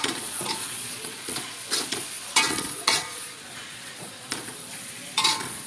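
Metal spatula clanking and scraping against an aluminium wok as pounded cassava leaves are stirred: about eight irregular clacks with a brief metallic ring, the loudest near the middle and near the end. A faint sizzle of the leaves cooking lies underneath.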